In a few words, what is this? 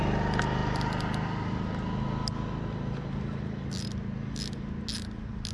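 vehicle engine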